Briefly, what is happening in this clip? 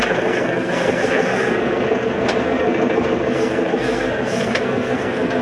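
Tractor diesel engine running steadily, heard from inside the cab.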